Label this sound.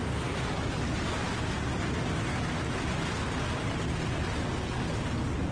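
waves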